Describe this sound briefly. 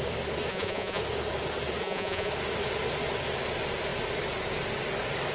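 Steady rush of surf breaking on a sandy beach.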